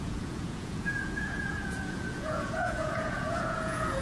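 A faint, distant animal call over near-silent background hiss, starting about a second in and drawn out for some three seconds: first one held tone, then a lower, wavering part.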